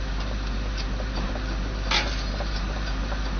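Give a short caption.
Heavy diesel truck engines running, in three clips joined by short fades.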